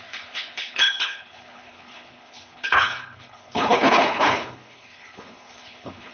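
Metal spatula clinking and scraping against a black kadai as an omelette fries in it: a quick run of light clinks at the start, a sharp scrape about three seconds in, and a longer scraping rush about a second later.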